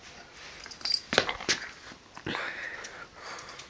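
Belgian Malinois playing tug of war with a toy, making rough breathy dog sounds along with scuffling and a few sharp knocks and scrapes. The knocks come about a second in, with the noisier breathing stretch just past the middle.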